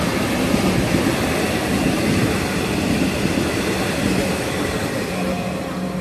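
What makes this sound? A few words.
train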